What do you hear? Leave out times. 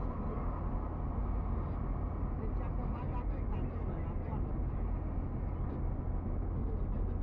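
Road and engine noise inside a moving car's cabin, picked up by a windscreen dashcam: a steady low rumble of tyres and engine at road speed.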